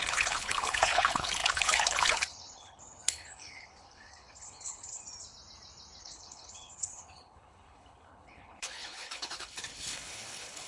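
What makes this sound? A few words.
toy motor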